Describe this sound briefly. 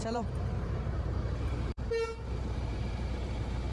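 Steady low rumble of vehicle engines and traffic.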